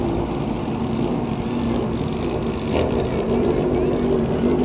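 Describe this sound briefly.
Several sport motorcycle engines running as the bikes ride past, a steady engine note that shifts in pitch now and then, with a few short sharp sounds.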